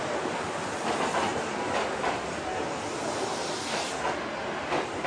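Kintetsu electric commuter train running past at close range, its wheels clacking over the track again and again above a steady rolling hiss.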